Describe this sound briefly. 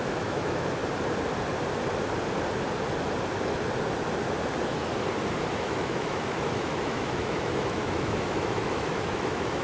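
A creek in flash flood, swollen after heavy downpours to many times its normal width and moving very rapidly, gives a steady, unbroken rush of fast-flowing water.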